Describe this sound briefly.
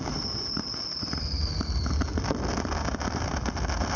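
Fireworks finale: a continuous barrage of shell bursts, sharp bangs and crackling.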